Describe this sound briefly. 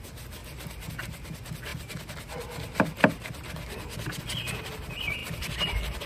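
Small bristle detailing brush scrubbing a wet fuel filler door and its hinge: faint scratching and rubbing with occasional light clicks.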